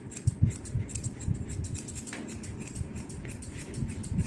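Curved chunker shears snipping through a Shih Tzu's head fur: a quick, irregular run of crisp snips, several a second.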